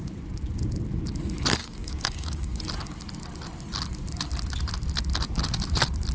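Bicycle ride: a steady low rumble of wind on the microphone and road noise, with scattered sharp clicks and rattles. The loudest clicks come about one and a half seconds in and again near the end.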